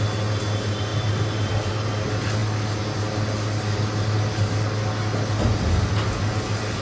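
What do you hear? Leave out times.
Water spraying and splashing from a hand-held bathing sprayer in a stainless steel dog-grooming tub, over a steady low hum, with a couple of light knocks.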